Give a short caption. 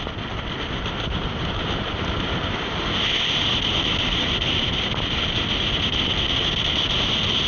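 A vehicle driving a gravel dirt road, heard through heavy wind rushing over an outside-mounted camera microphone, with tyre and road noise.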